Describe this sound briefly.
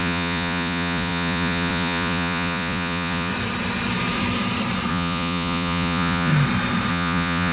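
Power drill running steadily at constant speed, turning the drive of a 1994–2004 Mustang power seat track so the stuck rail winds forward along its screw.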